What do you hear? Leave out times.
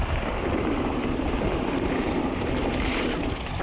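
Mountain bike riding down a trail: a steady rush of wind and tyre noise, with a few sharp knocks from bumps.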